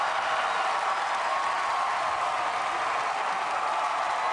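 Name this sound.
audience applause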